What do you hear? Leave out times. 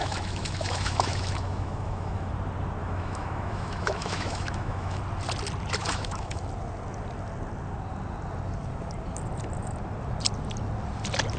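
A hooked spotted seatrout splashes and thrashes at the surface of shallow water, and water sloshes as it is drawn in and handled, with a few short, sharp splashes. A steady low rumble sits underneath.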